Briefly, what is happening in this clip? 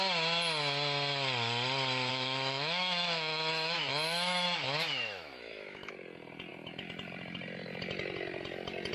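Old two-stroke chainsaw running at full throttle and cutting wood, its engine pitch wavering under load.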